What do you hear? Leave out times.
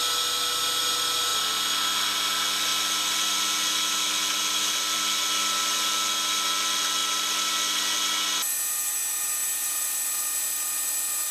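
DIY-converted CNC milling machine running a 2 mm carbide end mill at about 6,000 rpm, cutting a profile in a metal plate.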